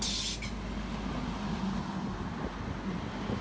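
Class 185 diesel multiple unit running close by, a steady low diesel engine hum and rumble, with a short hiss of air just after the start.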